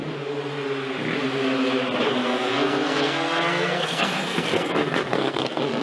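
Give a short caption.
Hyundai i20 R5 rally car's turbocharged four-cylinder engine at competition speed, its note repeatedly rising and falling through gear changes and lifts.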